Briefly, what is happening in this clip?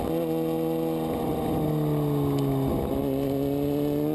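Suzuki GSX-R600 sport bike engine at track speed, its pitch falling as the bike slows and rising again as it accelerates, several times over. There are a few short breaks in the pitch where gears change.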